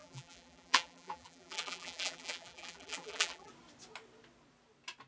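Clicks, knocks and rustling of small items being handled and set down on a counter: one sharp click about a second in, then a busy run of clicks from about two seconds in, over a steady low hum.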